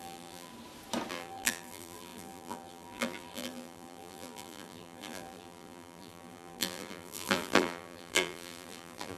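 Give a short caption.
A metal measuring spoon clinking and knocking against a plastic measuring jug as seasonings are measured in.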